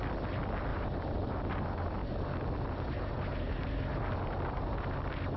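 Motorcycle engine running at a steady speed, its low drone under heavy wind rush on the microphone.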